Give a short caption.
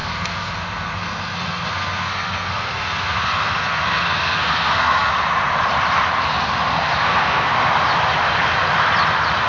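Massey Ferguson 7278 combine harvester running steadily while harvesting wheat: a low engine drone under an even rush of noise from the cutting and threshing machinery.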